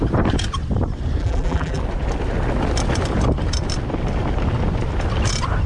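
Mountain bike descending fast: wind rushing over the microphone as a steady low rumble, with the bike rattling and clacking sharply several times over the rough trail.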